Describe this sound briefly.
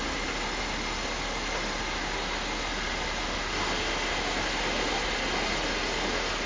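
Safety valves of LMS Stanier Black Five 4-6-0 No. 5305 blowing off: a loud, steady hiss of escaping steam with a faint high tone through it. This is the sign that the boiler has reached full working pressure while the engine stands.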